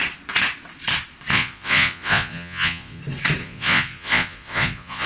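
Joking Hazard playing cards being counted out one by one into hands. Each card gives a short snap, steadily at about two to three a second.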